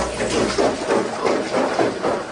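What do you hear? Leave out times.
A man running and panting, heard through a hissy camcorder microphone.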